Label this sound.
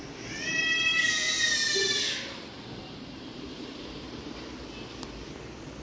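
cry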